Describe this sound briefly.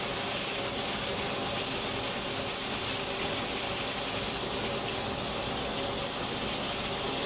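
Chicken breasts frying in oil in a skillet: a steady sizzle.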